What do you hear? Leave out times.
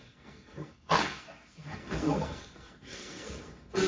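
Two men wrestling on a carpeted floor: heavy breathing, snorts and grunts of exertion.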